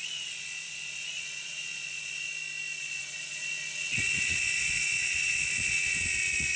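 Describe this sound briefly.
Toy UDIRC infrared RC helicopter's small electric motors and coaxial rotors.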